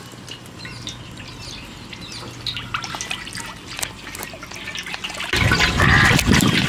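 Cooking oil poured in a stream from a steel pot into a large iron kadai, trickling and splashing on the metal; the pour grows much louder near the end.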